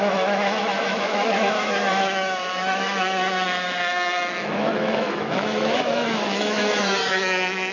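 Racing outboard engines on tunnel-hull powerboats running at high revs at racing speed. The engine note falls slightly in pitch, then changes about four and a half seconds in as a different engine comes to the fore.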